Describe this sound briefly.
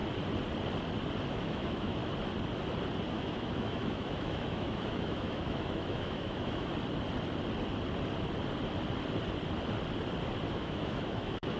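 Rushing whitewater of a fast, rocky forest creek running over boulders, a steady, unbroken roar of water.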